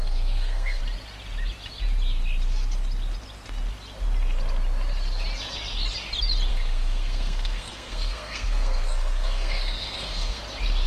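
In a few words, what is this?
bird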